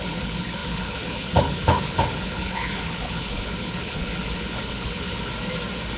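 A wooden spoon knocks three times in quick succession against a stainless-steel pan, and the pan rings briefly with each knock. Underneath is a steady sizzle of onion and garlic frying.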